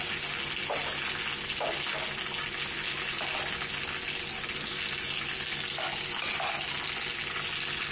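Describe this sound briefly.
Fish frying in hot oil in a wok: a steady sizzle with occasional sharp pops and crackles of spitting oil.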